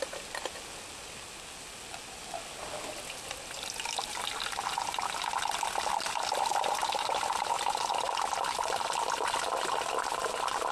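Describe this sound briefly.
Coffee poured from a stainless steel pot into a mug in a long, steady trickle whose pitch slowly rises as the mug fills.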